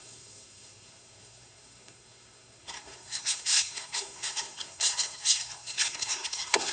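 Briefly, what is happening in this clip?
A wire whisk scraping fast against the bottom of a square copper-coloured pan as flour is whisked into sizzling melted butter to make a roux.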